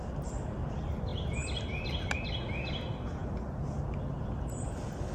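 A songbird singing two runs of short repeated notes over steady outdoor background noise, with two faint clicks.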